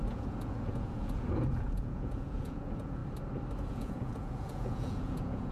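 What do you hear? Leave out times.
Steady vehicle road noise on a wet, icy highway: low engine and tyre rumble.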